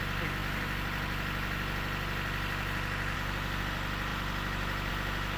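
Steady drone of an engine running on board a fishing boat, even and unchanging in pitch and level.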